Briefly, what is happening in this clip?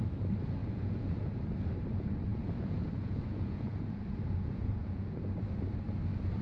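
Airflow buffeting the microphone of a camera carried on a paraglider in flight: a steady, loud low rumble of wind noise.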